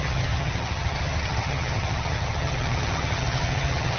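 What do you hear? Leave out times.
Heavy rain falling on a city street with traffic passing.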